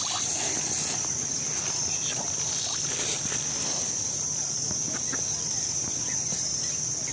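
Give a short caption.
Insects chirring outdoors in one steady high-pitched drone.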